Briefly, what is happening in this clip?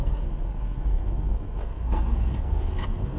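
Steady road and engine noise inside a moving car's cabin, a deep rumble at traffic speed.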